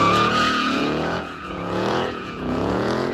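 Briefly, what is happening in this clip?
A car doing donuts, its tires squealing steadily under wheelspin while the engine revs up and down over and over.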